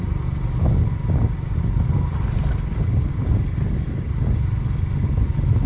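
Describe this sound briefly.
Suzuki Gixxer motorcycle's single-cylinder engine running steadily while riding a rough dirt track, under a heavy low rumble, with a few brief knocks and rattles from the bumpy ground.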